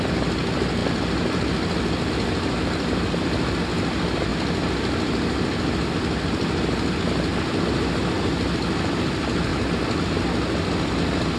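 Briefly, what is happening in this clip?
Two radial engines of a B-17 bomber, out of its four 1820 nine-cylinder radials, running on the ground with their propellers turning. The sound is loud and steady.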